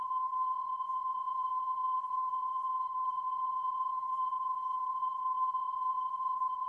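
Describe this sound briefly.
1 kHz line-up tone that accompanies colour bars at the head of a videotape, used to set audio levels.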